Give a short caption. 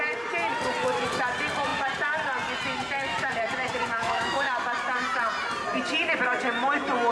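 Trackside spectators shouting and cheering skaters on, many voices overlapping.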